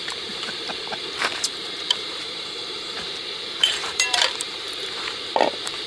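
A metal ladle and spoons clinking and tapping against an aluminium cooking pot and a bowl: faint taps while stirring, a few sharp ringing clinks about three and a half seconds in, and one more clink near the end.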